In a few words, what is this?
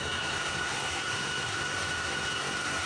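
leaf blower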